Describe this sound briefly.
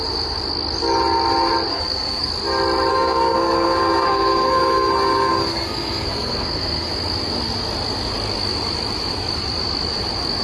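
An approaching diesel locomotive sounds its multi-chime air horn.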